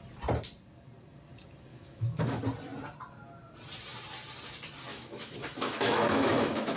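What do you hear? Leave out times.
Off-camera kitchen work.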